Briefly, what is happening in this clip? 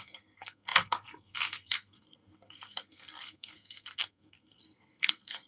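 Irregular rustling and small scratchy clicks of fingers, hair and cloth working at the ear while an earring is put in.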